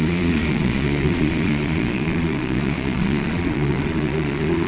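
A steady low mechanical hum with several pitched lines, unchanging throughout.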